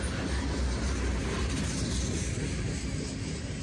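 Freight train of covered hopper cars rolling past at close range: a steady low rumble of steel wheels on rail, with a noisy rattle over it.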